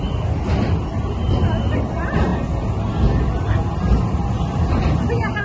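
Amusement-park ambience: a steady low rumble with voices in the background.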